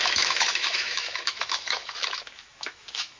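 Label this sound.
rustling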